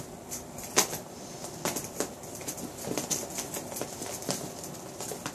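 Kitten pawing at a sliding glass door: irregular light taps and clicks of paws and claws on the glass, a few a second.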